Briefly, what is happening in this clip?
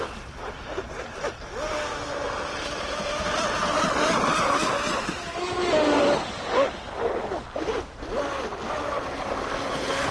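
Miss Geico RC racing boat's motor whining, its pitch rising and falling with the throttle. Water splashes and wind sound close on the microphone.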